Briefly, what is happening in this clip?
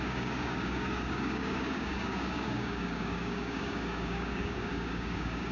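Case IH tractor's diesel engine running steadily under load as it drags a rear-mounted box blade over dry ground.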